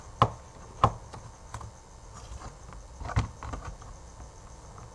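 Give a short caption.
Irregular sharp clicks and taps, about ten in all, from hands plugging wire connectors into an induction cooker's circuit board and handling its plastic casing and coil.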